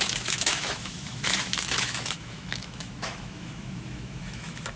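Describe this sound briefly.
Plastic bags and bags of chips crinkling and rustling in irregular bursts as they are grabbed and shifted in a dumpster.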